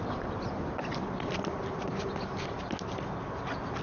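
A few light clicks and taps as sneakers step onto a small bamboo penny board, over a faint steady outdoor hum.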